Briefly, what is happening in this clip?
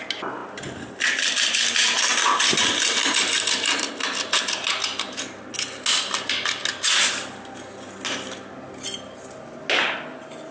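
Hand tools (a flat blade and pliers) scraping and grating on the rusted metal burner of an old tin oil lamp as its seized parts are worked apart.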